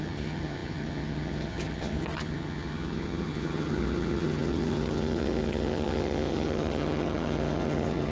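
A 2020 Toyota Camry SE idling steadily: a low rumble with an even hum, a little louder in the second half. Two short sharp clicks come about two seconds in.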